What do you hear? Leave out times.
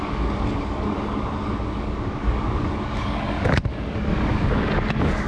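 Large drum fan running with a steady whooshing hum.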